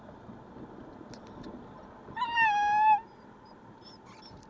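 Eight-week-old Alaskan malamute puppy giving one high whining cry, under a second long, about two and a half seconds in; its pitch dips slightly at the start and then holds steady. A low steady car noise runs underneath.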